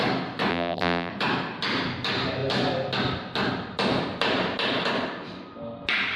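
Hand hammer blows struck in a steady rhythm, about two and a half a second, with a short pause near the end.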